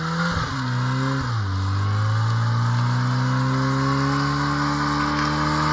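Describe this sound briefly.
Turbocharged X20XEV 2.0 16-valve four-cylinder of a rear-wheel-drive Opel Vectra B held at high revs while the rear tyres spin and squeal in a burnout, wearing the tyres down.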